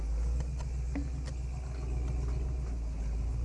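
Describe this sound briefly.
After a quieter opening, a truck driving along a rough, overgrown trail starts abruptly, heard from a camera mounted on the outside of the vehicle: a loud, steady low rumble of engine, tyres and wind with occasional small knocks.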